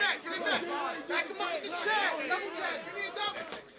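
Crowd of spectators chattering and calling out, several voices overlapping.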